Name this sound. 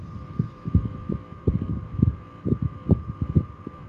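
thuds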